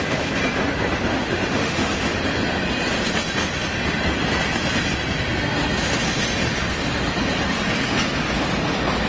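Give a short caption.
Freight cars of a long, slow manifest train rolling steadily past: steel wheels running on the rails with a continuous rumble and many rapid clicks as the wheels cross rail joints.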